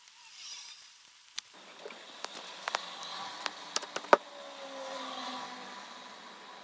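Handling noise from hands working at a craft table: a run of small sharp clicks and taps from about two seconds in, the loudest near the middle, over faint steady background noise.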